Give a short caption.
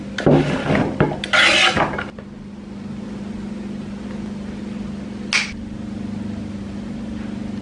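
Kitchen utensils knocking and scraping on a wooden cutting board and a frying pan: a long run of irregular knocks and short scrapes.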